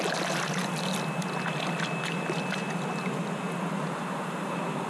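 Kayak paddle working the water, with small splashes and drips off the blade in the first few seconds, over a steady low hum.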